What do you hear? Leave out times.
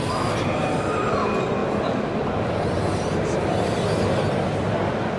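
The drive motors of a full-size BB-8 droid replica whine and shift in pitch as it rolls across a carpeted floor. Behind it runs the steady background noise of a busy exhibition hall.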